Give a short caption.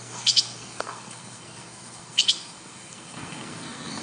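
Short, sharp bird chirps, a dozen or so, often in quick pairs, spaced irregularly, over a faint background.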